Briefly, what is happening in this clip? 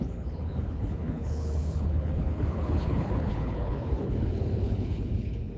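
Diesel-hauled Enterprise passenger train pulling out past the platform: carriages rumbling by, wheels clicking over rail joints and squealing in short tones on the curving track.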